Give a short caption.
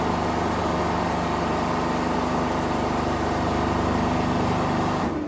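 Four-head CNC pattern sewing machine stitching quilted jacket panels, running with a steady mechanical hum.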